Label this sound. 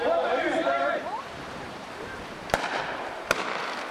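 gunshot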